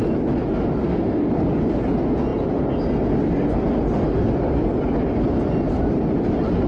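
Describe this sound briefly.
Vintage R1-9 subway cars running through a tunnel, heard from inside the car: a loud, steady rumble of wheels on rail, with faint scattered ticks.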